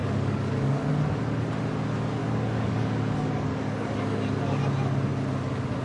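A fire engine's engine runs steadily, driving its water pump to supply the hoses, as an even low drone.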